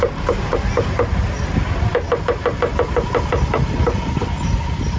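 Kitchen knife chopping red peppers on a wooden cutting board: quick, even knocks, several a second, in runs with short pauses between, over a low steady background rumble.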